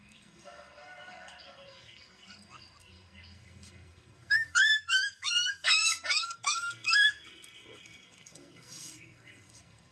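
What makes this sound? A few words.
animal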